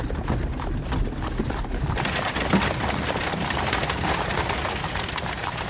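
Horse-drawn carriage on the move: horses' hooves clip-clopping over a steady low rumble of the wheels on a dirt road.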